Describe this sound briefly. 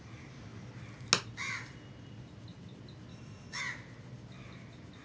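Crows cawing.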